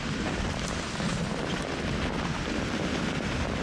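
Heavy rain falling on a wet street: a steady hiss of rain with scattered drop ticks and a low rumble underneath.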